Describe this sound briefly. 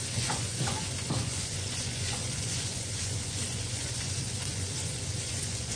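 Minced beef and onion sizzling in a non-stick frying pan while a wooden spoon stirs and scrapes through it.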